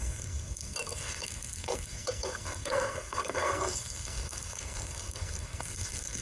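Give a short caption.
Sausage and egg batter frying in a non-stick pan over a wood fire: a steady sizzle with scattered crackles and clicks, broken by two short gaps.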